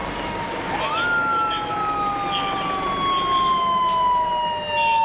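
Police motorcycle siren wailing: about a second in, its tone climbs quickly and then glides slowly down. A second, fainter siren tone is already falling under it, over steady background noise.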